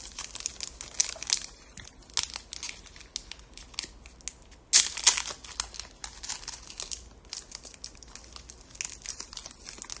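Thick plastic wrapper of a 2020 Panini Diamond Kings card pack crinkling and crackling irregularly as fingers pick and pull at it to tear it open, with a louder burst of crinkling about four and a half seconds in.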